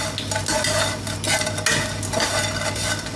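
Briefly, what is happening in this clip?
Small dried fish being pan-roasted until slightly crisp in a non-stick frying pan, tossed with chopsticks. The sound is a constant rapid scraping and clicking of the chopsticks against the pan and the brittle fish, over a steady low hum.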